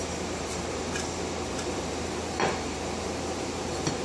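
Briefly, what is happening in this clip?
Backsplash tiles clinking as they are set by hand on the wall.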